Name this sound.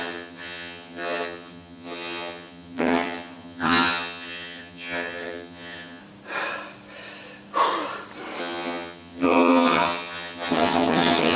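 breathing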